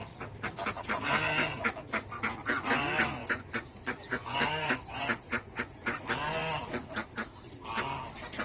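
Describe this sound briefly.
A flock of domestic geese honking, many short calls in quick succession.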